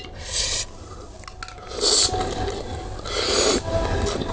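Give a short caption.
A person eating soupy instant ramen noodles: slurping and chewing, with a metal fork and spoon clinking and scraping against a glass dish.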